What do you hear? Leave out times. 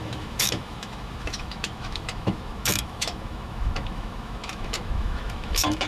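Scattered metallic clicks and clinks of a bolt, washers and nut being fitted by hand through a steel accessory plate.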